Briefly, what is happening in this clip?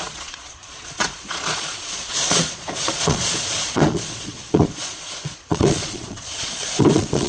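Handling noise from unboxing a pair of sneakers: paper and plastic rustling and crinkling, with scattered sharp knocks and taps as the shoes and cardboard box are moved.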